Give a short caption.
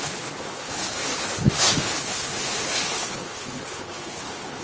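Scuffling and rustling of a baby monkey in a diaper wrestling with a puppy on a concrete floor.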